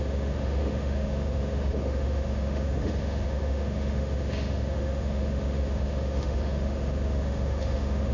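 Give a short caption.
A couple of knocks.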